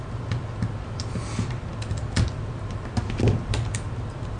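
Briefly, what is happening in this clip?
Precision screwdriver and fingers working tiny screws on a Samsung Galaxy S3's plastic back frame: scattered light clicks and taps.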